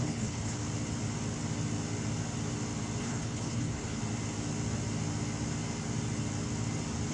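Steady machine hum with a high hiss, level throughout, with nothing else happening.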